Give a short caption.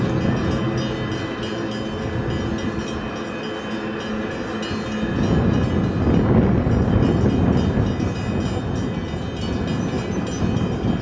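Diesel engines of a tugboat pushing a grain barge, a steady low drone.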